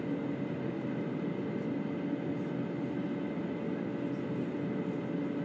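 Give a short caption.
Airbus A320 cabin noise during descent: the steady drone of the engines and the air rushing past the fuselage, with a few steady humming tones held over it.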